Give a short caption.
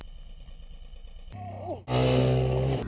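ATV engines running: a steady low rumble, broken by cuts between clips.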